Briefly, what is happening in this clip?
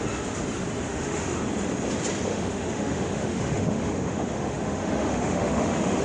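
Freight cars rolling past on the rails.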